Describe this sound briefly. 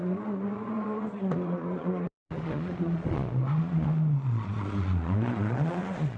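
Rally cars passing one after another in short cuts, each engine note climbing and dropping as the car brakes, turns and accelerates hard away through the gears.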